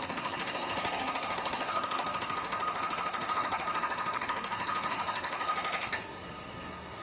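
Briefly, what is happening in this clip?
Hydraulic breaker hammer on a Caterpillar 420E backhoe loader pounding street pavement.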